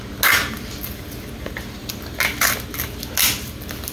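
Hard plastic clicking and crackling as a Mini Brands plastic capsule is worked open by hand: one sharp click about half a second in, then a few shorter ones in the second half.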